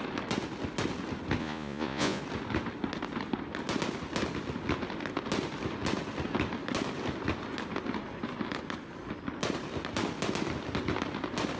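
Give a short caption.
Fireworks display: aerial shells bursting one after another, a dense, irregular run of sharp bangs and pops over a steady low background.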